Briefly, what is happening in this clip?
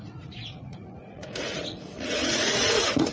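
Corded electric drill boring into pallet wood.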